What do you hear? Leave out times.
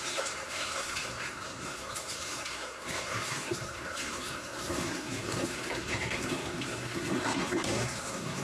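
Kitchen tap running into a sink while dishes are washed, with clinks and knocks of crockery and cutlery.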